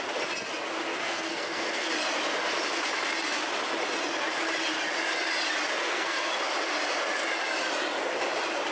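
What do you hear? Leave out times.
Double-stack intermodal freight cars rolling past at speed: a steady, loud rush of steel wheels on rail, swelling and easing slightly as the cars go by.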